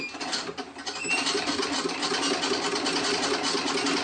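Antique Singer 27 vibrating-shuttle treadle sewing machine stitching: a few slow separate clicks, then about a second in it speeds up into a steady, rapid, even clatter.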